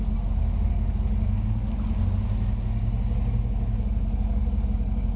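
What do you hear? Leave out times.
Jeep engine running steadily under load as it drives through deep mud and water, with mud tires splashing and spraying water.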